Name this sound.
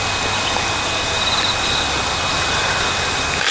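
predator call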